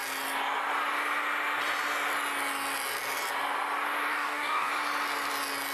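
Electric hand power planer running and cutting along a wooden paddle blade: a steady motor whine under the continuous hiss of the cutter head taking off shavings.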